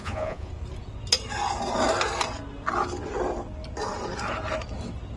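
Metal ladle stirring and scraping around a kadhai of simmering milk, with a sharp clink against the pan about a second in, over a steady low hum.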